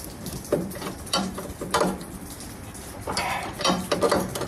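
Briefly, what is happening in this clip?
Irregular metal clicks and clinks, in scattered clusters, of an adjustable wrench working the shear pin bolt and nut on the auger shaft of an Ariens Classic 24 snowblower.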